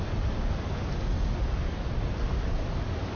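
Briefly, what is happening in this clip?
Steady outdoor rumble and wash on the water: wind buffeting the microphone over the rush of moving water.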